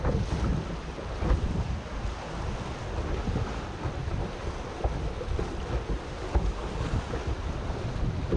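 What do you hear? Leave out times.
Canoe moving through fast, wavy river current in spring flood: rushing, splashing water, with wind buffeting the microphone.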